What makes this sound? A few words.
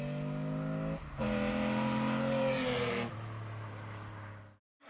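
car engine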